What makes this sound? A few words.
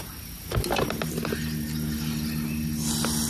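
trolling motor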